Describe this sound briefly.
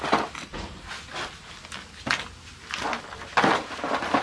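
Stones knocking and clattering against each other and against breadfruit and taro as they are lifted with wooden sticks and laid over the food in an umu earth oven. The knocks come irregularly, bunching into louder clatters at several points.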